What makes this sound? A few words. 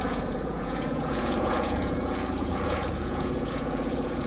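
aircraft engine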